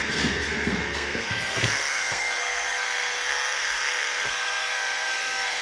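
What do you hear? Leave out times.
Electric hair clippers buzzing steadily as they shave hair close to the scalp.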